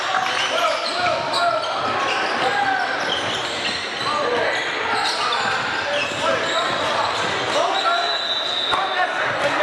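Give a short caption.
Live court sound of an indoor basketball game: a basketball bouncing on the hardwood floor amid the voices of players and spectators, echoing in a large gym.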